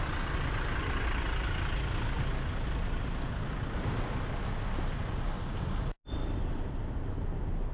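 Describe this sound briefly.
Steady road traffic noise with a strong low rumble from passing vehicles.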